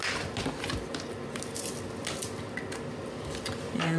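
Mostly near silence while a Sharpie marker is handled: one sharp click about a quarter second in, like a marker cap being pulled off, then a few faint taps and handling noises.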